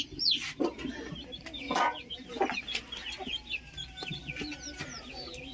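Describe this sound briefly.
Domestic chickens clucking, with a run of short high peeps.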